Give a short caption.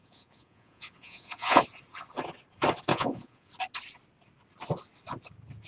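Irregular paper rustling and soft clicks from handling and turning the pages of an art journal.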